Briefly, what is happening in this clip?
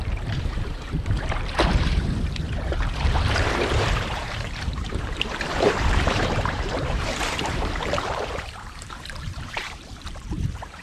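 Double-bladed kayak paddle dipping and splashing through lake water in repeated strokes, with wind buffeting the microphone.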